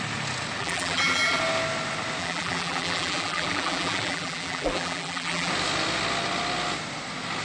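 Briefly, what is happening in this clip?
Massey Ferguson 385 tractor's diesel engine labouring as it pulls a heavily loaded sugarcane trolley.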